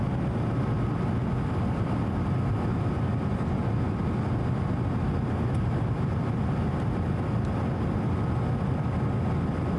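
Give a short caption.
Steady cabin noise inside an Airbus A220-100 airliner: the Pratt & Whitney PW1500G geared turbofans and airflow make an even rumble and hiss.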